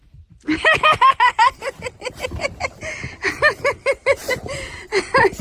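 A person laughing hard in quick, high-pitched bursts of 'ha's, starting under a second in and running on with short breaks.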